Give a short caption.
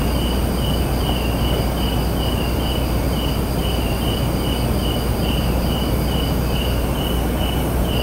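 Night insects: crickets chirping in an even, repeating pulse, over steady high-pitched trills from other insects that break off briefly now and then.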